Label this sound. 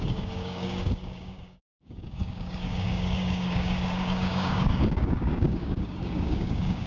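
car exhaust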